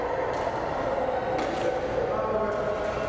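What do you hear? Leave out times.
Voices talking in an echoing gym hall, with four or so sharp clicks of badminton rackets hitting the shuttlecock.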